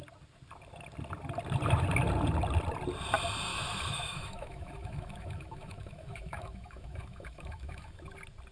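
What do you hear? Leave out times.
A scuba diver breathing underwater through a regulator.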